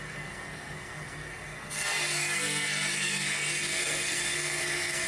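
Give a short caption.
Table saw running free.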